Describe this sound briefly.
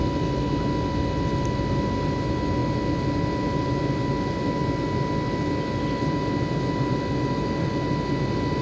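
Cabin noise of an Airbus A320neo climbing after take-off: its CFM LEAP-1A turbofan engines and the airflow make a steady rush with a steady high whine over it.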